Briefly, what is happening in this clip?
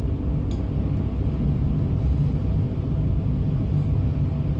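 Passenger train running, a steady low rumble of wheels and running gear with a faint even hum above it, heard from inside the carriage.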